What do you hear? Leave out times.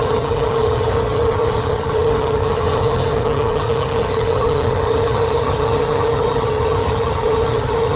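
Laser cutter running as it cuts: a steady machine drone, like a blower or vacuum, with one strong constant hum note.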